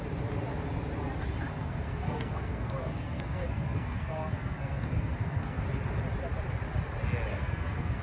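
Steady low rumble under faint, indistinct voices, with a couple of sharp clicks near the end.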